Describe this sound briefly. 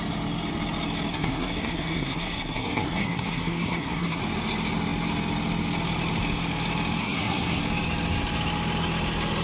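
John Deere 5210 tractor's diesel engine running steadily as the tractor churns through deep mud in a flooded paddy field.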